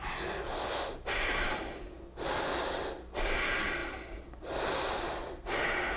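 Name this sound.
breathing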